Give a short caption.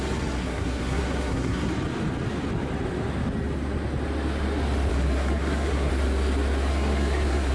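CAT 312C excavator's diesel engine running under load, with a steady whine over the rumble as it works through its loading cycle, swinging and dumping dirt into a steel end-dump trailer.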